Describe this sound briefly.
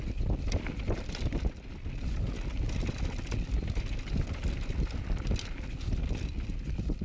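Mountain bike descending a rocky gravel singletrack: wind buffets the bike-mounted camera's microphone in a steady low rumble, while the tyres and the frame and suspension rattle and knock over stones.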